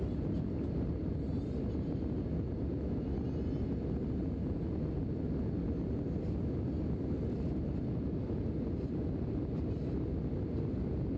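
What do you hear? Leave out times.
Steady low rumble of jet engines and rushing air inside the cabin of an Airbus A319 climbing after takeoff.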